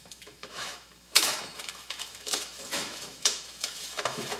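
Shrink wrap on a trading-card hobby box being cut with scissors and torn off: a sharp snap about one and a half seconds in, then several short crinkling rustles of the plastic wrap.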